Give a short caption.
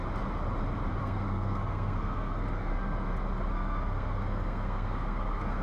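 Loud, steady rumbling street noise beneath Chicago's steel elevated 'L' tracks, with traffic and trains running.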